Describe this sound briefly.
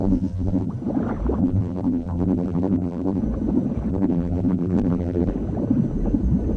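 Low, steady bubbling and gurgling rumble of liquid, an underwater-like sound with no regular beat.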